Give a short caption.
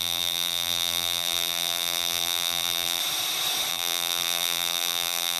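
Brushed DC motor from a Milwaukee M18 wet/dry vacuum spinning free on a bench power supply as the voltage is turned up toward 12 volts: a loud, steady high whine over a rough noise that swells and eases as the voltage is adjusted. It sounds terrible, a sign of worn bearings or possibly a worn bushing at the front of the motor.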